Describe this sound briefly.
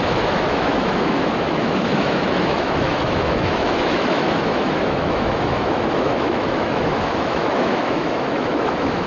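Whitewater of a river rapid rushing steadily around an open canoe as it runs down.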